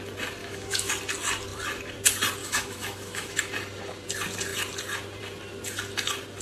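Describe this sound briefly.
Carbonated ice being bitten and chewed: brittle, bubble-filled frozen ice crunching and crackling in irregular sharp snaps.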